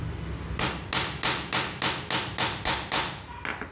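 A hammer striking a steel hollow hole punch, about nine sharp blows at three to four a second, driving it through paper into a wooden block to cut a hole; two lighter knocks follow near the end.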